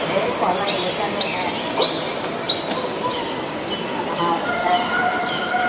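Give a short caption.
Steady, high-pitched drone of insects with a few short bird chirps scattered through it.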